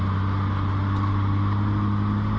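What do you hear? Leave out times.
Toyota LandCruiser 80 Series engine running at a low, steady drone, heard from inside the cabin as the vehicle crawls along a rutted dirt track.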